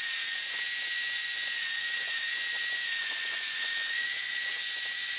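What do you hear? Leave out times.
Homemade scroll saw running as its blade cuts wooden letters, a steady high-pitched whine over a rasping hiss.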